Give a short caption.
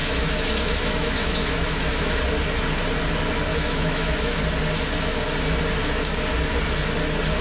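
Stir-frying in a wok over a gas burner with the kitchen exhaust hood running.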